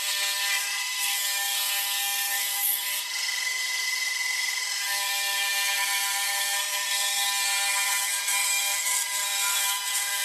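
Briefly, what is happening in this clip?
Bench scroll saw running steadily, its reciprocating blade cutting through a small piece of wood: a constant motor hum under a high rasping cutting noise that grows and fades as the piece is turned and fed.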